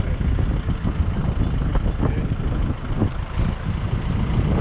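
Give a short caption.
Wind and road noise from a ute driving along, picked up by a camera mounted on the outside of the vehicle: a loud, steady, buffeting low rumble of wind on the microphone over engine and tyre noise.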